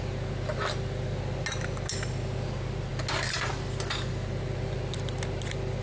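Metal clinks and light clicks as a brass bulkhead fitting, its steel flange plate and wrenches are handled. The sharpest clink comes about one and a half seconds in, and a quick cluster of clinks follows a little past the middle.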